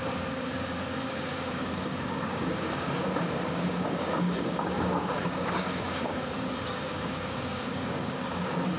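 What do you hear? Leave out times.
Hyundai hydraulic excavator's diesel engine and hydraulics running steadily under load, with occasional knocks and clatter as the bucket works through stones.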